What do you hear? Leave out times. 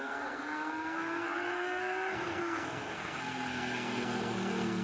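BMW M3 E36 rally car's straight-six engine driven hard on a tarmac stage. The pitch climbs under full throttle and drops back at each gear change or lift-off, across several short passes with abrupt cuts between them.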